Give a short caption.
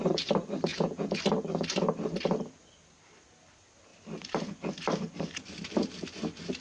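A stone muller is worked back and forth over a flat grinding stone, crushing spices and onions with quick, gritty stone-on-stone scraping and knocking strokes. It comes in two spells.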